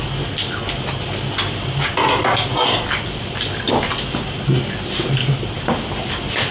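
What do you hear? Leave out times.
Light, scattered clicks and taps of kitchen utensils and crockery.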